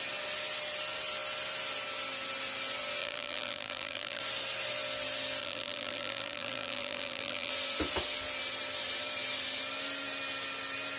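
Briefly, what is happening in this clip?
Festool Planex Easy long-reach drywall sander running with its dust extraction, the abrasive pad sanding popcorn texture off a ceiling.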